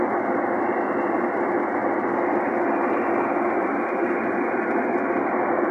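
Spice paste sizzling in hot oil in a wok: an even, unbroken frying hiss with a faint steady hum running through it.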